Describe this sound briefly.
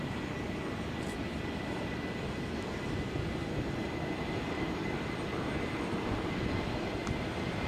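Boeing 737-800's CFM56-7B turbofan engines at takeoff thrust during the takeoff roll.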